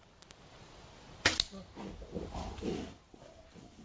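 A single sharp, very loud shot at a black bear about one and a half seconds in, followed by about a second and a half of low, rough sounds.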